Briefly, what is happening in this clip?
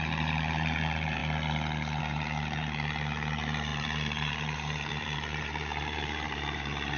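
Tractor diesel engine running steadily at a constant speed.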